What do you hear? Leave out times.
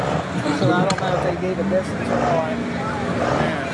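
Indistinct talking over the steady idle of a Ford Super Duty pickup waiting at the line, hooked to the pulling sled.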